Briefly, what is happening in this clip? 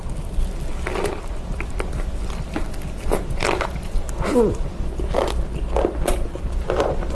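Close-miked chewing of a thick gimbap roll filled with pork belly, spicy fire noodles, lettuce and a whole cheongyang chili. Chewing goes on throughout as many irregular small wet clicks and crunches.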